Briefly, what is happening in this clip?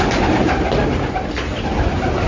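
Flock of domestic pigeons cooing over and over while feeding, with the ticking of beaks pecking corn from a dish.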